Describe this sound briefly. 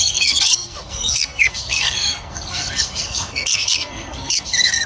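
Rainbow lorikeets screeching: many short, shrill calls in quick irregular bursts over a steady background chatter of more lorikeets.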